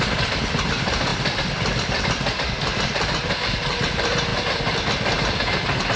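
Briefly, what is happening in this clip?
Loaded freight wagons rolling past close by, their steel wheels rumbling and clattering over the rail joints.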